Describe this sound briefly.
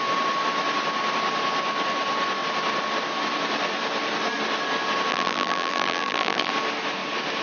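Gas burner and combustion-air blower of a ladle preheating station running: a steady rushing noise with a constant high whine.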